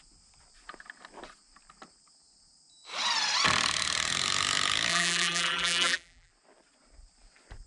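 Cordless DeWalt impact driver driving a long screw through a timber angle brace into the post and beam frame. It runs as one continuous burst of about three seconds, starting about a third of the way in and stopping suddenly. Faint handling knocks come before and after.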